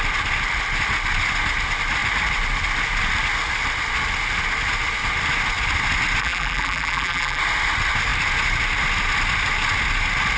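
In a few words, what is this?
wind noise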